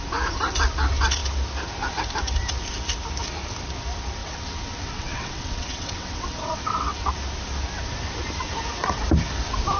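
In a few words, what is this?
chicken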